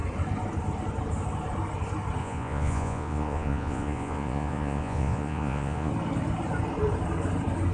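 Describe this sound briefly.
Steady low rumble of a Hino AK8 bus on the move: its diesel engine and road noise run evenly, with no gear changes or sudden events.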